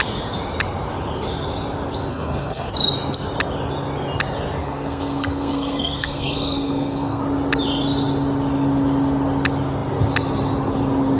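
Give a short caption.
Birds chirping and calling over soft low held tones, with frequent short sharp computer mouse clicks scattered throughout.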